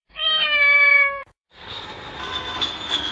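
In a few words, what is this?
cat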